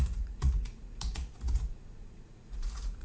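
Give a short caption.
Typing on a computer keyboard: irregular bursts of keystroke clicks.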